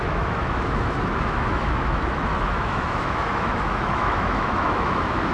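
Twin-engine widebody jet airliner passing and moving away, its engines giving a steady, even roar with a low rumble beneath.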